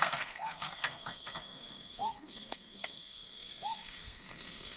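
Hot oil sizzling in a frying pan on a portable gas stove turned up high as eggs are cracked into it, with a few sharp taps and clicks; the sizzle grows louder near the end. A short chirp repeats about every second and a half in the background.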